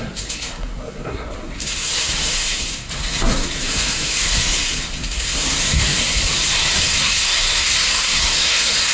nürnberg, kongresshalle, theatre
inside the kongresshalle in the theatre while stage set up. - the sounds of chains lifting up a construction
soundmap d - social ambiences and topographic field recordings
kongresshalle, Bayernstr, 23 April